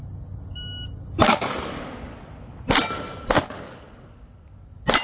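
Four 9mm pistol shots from a Glock 45, spaced irregularly, each with a short echo. A short, faint beep comes about half a second in, before the first shot.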